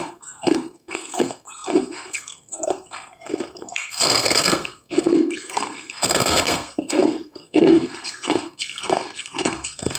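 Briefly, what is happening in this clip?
Biting and crunching into a frosted disc of green-tinted ice held at the mouth.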